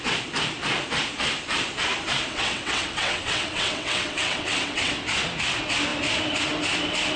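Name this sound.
steam locomotive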